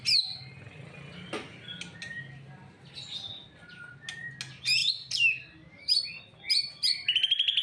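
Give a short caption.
White-rumped shama singing.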